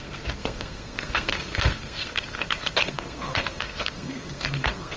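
A kitten's claws and paws scratching and tapping on a tatami mat as it rolls and grabs at its own tail: a quick, irregular run of small scratches and taps.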